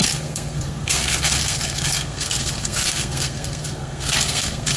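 Clear plastic packaging crinkling and rustling in a series of short crackles as it is handled and searched, over a steady low hum.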